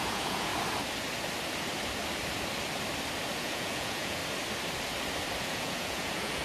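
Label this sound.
stream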